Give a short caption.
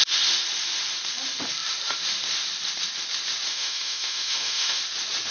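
Skirt steak hitting a cast iron skillet of hot avocado oil.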